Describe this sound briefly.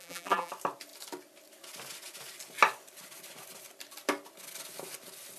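Handling noises: scattered clicks, knocks and clinks.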